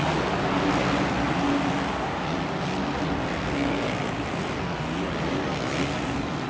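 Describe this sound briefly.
Several 450cc four-stroke supercross motorcycles racing together, their engines revving up and down as the riders work the throttle through corners and jumps.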